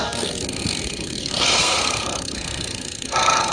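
A cyclist breathing hard while climbing on the bike: three heavy breaths, near the start, about one and a half seconds in and about three seconds in, over a steady low rumble of wind and road noise.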